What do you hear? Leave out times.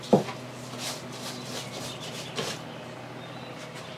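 Wooden band saw box pieces knocking against each other and the work table as they are handled: a handful of separate knocks.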